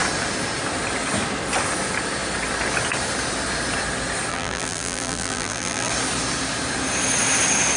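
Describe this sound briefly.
Automatic glass bottle washing line running: a steady mechanical hum and hiss from the machine and its conveyor.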